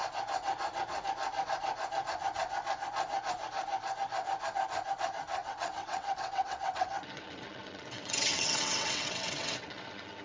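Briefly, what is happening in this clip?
Scheppach bench disc sander motor running while a wooden handle scale is pressed against the sanding disc, a steady hum under an even rasping, changing at several cuts.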